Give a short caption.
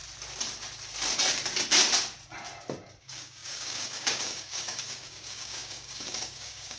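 Plastic packaging crinkling and rustling as parts are unwrapped by hand.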